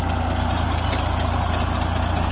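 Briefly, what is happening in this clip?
Tractor engine running steadily, pulling a Sunking potato digger, with a continuous clatter of soil and potatoes falling over the digger's shaking grate.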